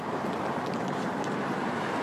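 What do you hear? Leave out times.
Steady outdoor road traffic noise with cars passing, swelling gently now and then.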